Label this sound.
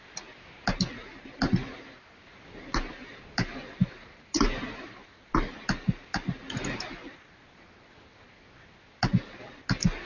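computer clicking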